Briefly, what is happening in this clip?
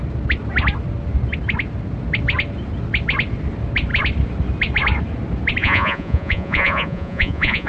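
Male rain quail (black-breasted quail, 'kali kirak batera') calling.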